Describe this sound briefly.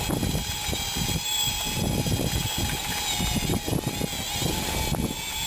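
Radio-controlled scale bulldozer working a gravel pile: a steady, slightly wavering motor whine over irregular crunching and knocking of loose stones pushed by the blade.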